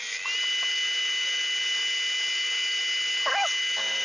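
Sieg X2 mini mill spindle motor spinning up with a rising whine at the start, then running steadily while the end mill cuts the aluminium plate. The plate is guided around steel pins to mill a radius. About three and a half seconds in, a brief wavering squeal sounds over the steady whine.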